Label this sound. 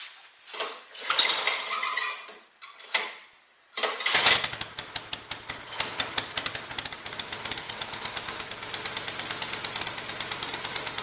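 snowblower engine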